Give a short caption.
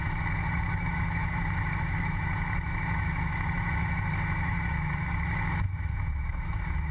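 KTM 990 SMR's V-twin engine running steadily at low speed, heard right beside its exhaust silencer.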